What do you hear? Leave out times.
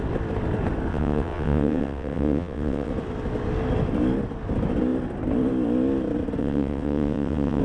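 KTM dirt bike engine under way on a dirt trail. It cuts in suddenly.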